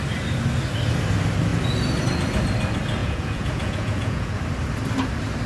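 Steady low background rumble with no distinct knocks or clicks.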